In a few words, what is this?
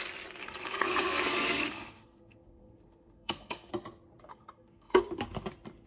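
blender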